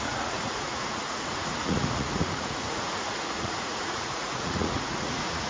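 Steady rushing noise of a 60 m waterfall, its water falling hard onto rocks and into the pool below. A few brief low bumps come about one and a half seconds in and again near the end.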